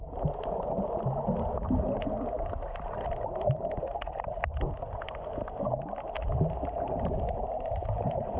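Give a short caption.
Underwater sound picked up by a submerged camera: a steady muffled rush of water with irregular low thumps and gurgles from a snorkeler swimming.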